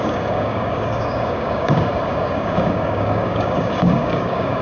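Kayaks being paddled on a calm river: a steady wash of moving water, with two sharp knocks about two and four seconds in.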